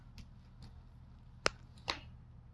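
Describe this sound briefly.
Wooden craft stick stirring glue-based slime in a plastic bowl: several sharp taps of the stick against the bowl, with wet squishing.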